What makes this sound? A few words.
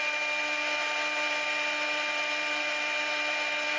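CNC router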